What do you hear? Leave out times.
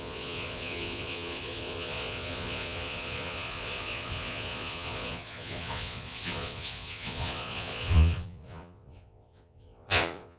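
Tap water running steadily into a bathtub drain while the drain is rinsed and scrubbed.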